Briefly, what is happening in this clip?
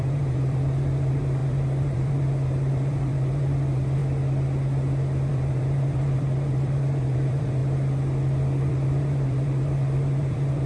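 Steady machinery hum with a strong low drone.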